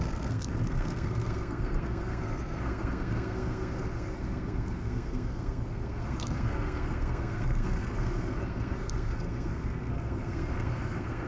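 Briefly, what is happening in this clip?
Steady road noise inside a car's cabin at expressway speed on wet pavement: a low rumble of tyres and engine with a hiss of spray.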